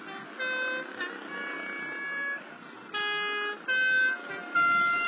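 Horns on miniature parade cars tooting a string of blasts at several different pitches, the longest and loudest blast near the end.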